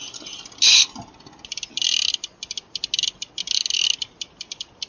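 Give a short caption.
Conventional fishing reel clicking like a ratchet, in short bursts and quick runs of clicks, as line is worked against a big cobia bending the rod.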